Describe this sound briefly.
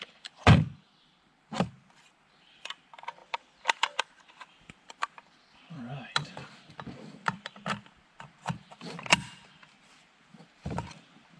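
Clicks and knocks of a 6.5 Creedmoor cartridge being loaded into the magazine and chambered in a Savage Model 110 Precision bolt-action rifle.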